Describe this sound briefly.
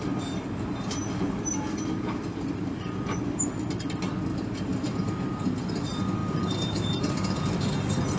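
2011 Komatsu PC200LC-8 HD excavator running, its 6.7-litre six-cylinder turbo diesel going steadily.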